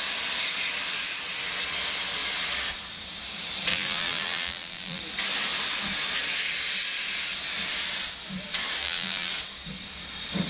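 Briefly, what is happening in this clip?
Steam locomotive hissing steam as it pulls away.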